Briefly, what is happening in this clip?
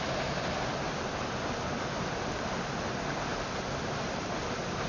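Steady rush of flowing water.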